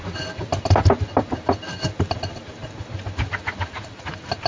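Spatula pressing and scraping wet batter through a stainless steel mesh sieve: irregular scrapes and clicks against the metal mesh and rim, the loudest few about a second in.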